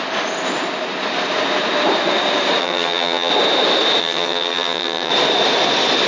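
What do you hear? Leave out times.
Two coupled three-car BTS Skytrain EMU-A electric trains running into an elevated station along the platform.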